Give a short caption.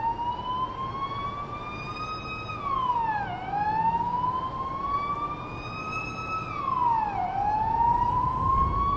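Air-raid warning siren wailing.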